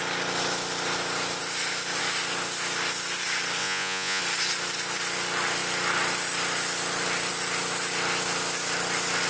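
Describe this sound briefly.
Pressure washer running, its jet spraying steadily against a car's windshield trim: an even hiss over the steady hum of the machine's motor and pump.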